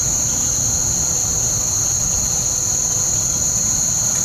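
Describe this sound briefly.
Steady, unbroken insect chorus, a cricket-like high drone.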